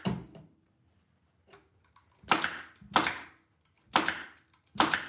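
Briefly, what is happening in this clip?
Pneumatic nailer/stapler driving staples through grain-sack fabric into a wooden chair seat board: about nine sharp shots, several in quick pairs.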